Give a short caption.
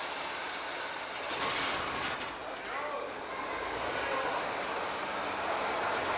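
Vintage M131.1 diesel railcar getting under way and approaching, its engine and running noise growing steadily louder.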